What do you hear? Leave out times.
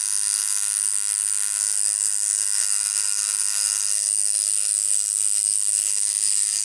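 Pen-style rotary tattoo machine running steadily with a buzzing whir as it shades skin.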